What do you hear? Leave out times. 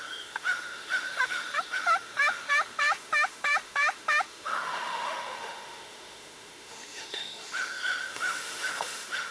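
Wild turkey yelping: three runs of about ten quick, evenly spaced yelps, with a few single sharp notes between them.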